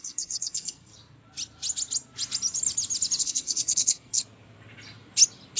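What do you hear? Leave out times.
Sogon birds singing: repeated short bouts of very fast, high chattering trills with brief pauses between them.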